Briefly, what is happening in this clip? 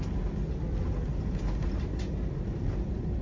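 Cabin noise of an Airbus A320-216 rolling out on the runway just after landing: a steady, loud low rumble from the wheels on the runway and the CFM56-5B engines, with a few faint clicks from cabin fittings.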